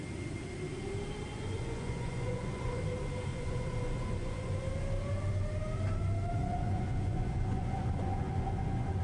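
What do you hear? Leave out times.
Boeing 777-300ER's GE90-115B turbofan spooling up to full takeoff thrust, heard from inside the cabin.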